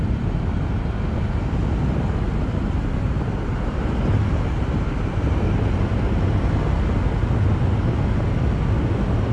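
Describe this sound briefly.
Riding noise from a KTM Duke 250 single-cylinder motorcycle at steady road speed: the engine running under heavy wind rush on the microphone.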